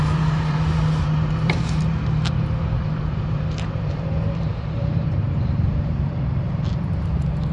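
2009 Audi A4's engine running at idle, a steady low hum heard close up in the engine bay, with a few light clicks.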